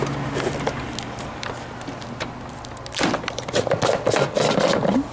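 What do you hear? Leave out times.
Plastic clicks, knocks and rattles from parts of a Black & Decker thermal carafe coffee maker being handled: the carafe and its screw-on lid, and the brew basket. They come in four short bursts, over a low steady hum.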